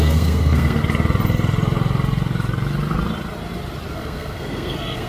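Vehicle engines in slow city traffic: a low engine drone that rises a little in pitch over the first three seconds, then drops away to a quieter road hum.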